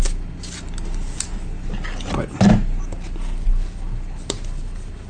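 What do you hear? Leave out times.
Trading cards being handled on a tabletop mat: scattered light clicks and rustles of card stock.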